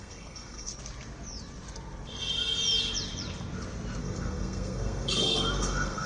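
Birds calling: a high trilling burst between two and three seconds in and another near the end, with short falling chirps in between. A low rumble rises near the end.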